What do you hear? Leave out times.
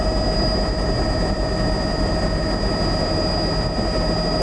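Helicopter running steadily, heard from inside its cabin, as it settles onto a creek gravel bar: a dense rotor and engine noise with a steady high whine over it.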